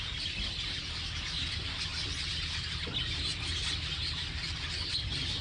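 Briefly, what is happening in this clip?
A roomful of caged budgerigars chattering continuously: many high chirps and squawks overlapping without a break.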